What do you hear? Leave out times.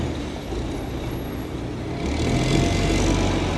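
Even rushing noise.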